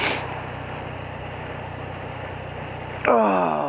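BMW motorcycle engine running steadily, heard through a helmet-mounted mic, with a sharp sniff about a quarter-second in. Near the end comes a loud voiced sigh or groan that falls in pitch.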